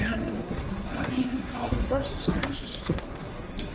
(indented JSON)
{
  "title": "neoscenes: before Memorial",
  "date": "2012-01-21 13:50:00",
  "description": "Memorial for Garrison Roots",
  "latitude": "40.01",
  "longitude": "-105.27",
  "altitude": "1646",
  "timezone": "America/Denver"
}